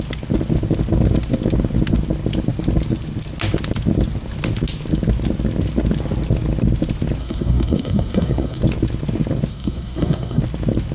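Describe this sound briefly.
Wood logs burning in a fireplace: frequent, irregular crackles and pops over a steady low rumble of flames.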